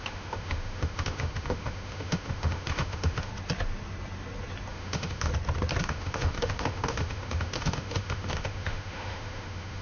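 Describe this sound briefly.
Typing on a computer keyboard in quick runs of keystrokes, broken by short pauses.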